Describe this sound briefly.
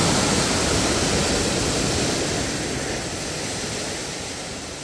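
Surf breaking and washing up a sandy beach, the rush swelling and easing in two long surges.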